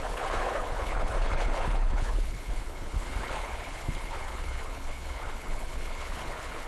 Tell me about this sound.
Soundscapes > Indoors
Rain falling on a skylight
Short recording of rain falling down on my skylight.